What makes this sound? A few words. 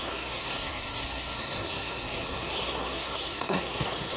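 coconut milk sizzling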